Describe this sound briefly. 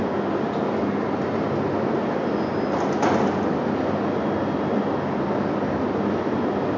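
Laminar-flow cabinet blower running steadily, a constant fan rush with a low motor hum.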